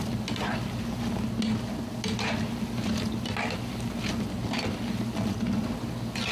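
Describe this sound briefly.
Dough balls deep-frying in hot oil, a steady sizzle.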